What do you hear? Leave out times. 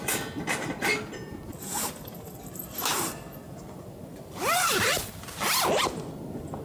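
Zippers being pulled in short runs, among the rustling and clacking of camping gear being handled.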